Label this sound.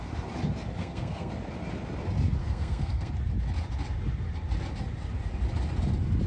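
diesel locomotive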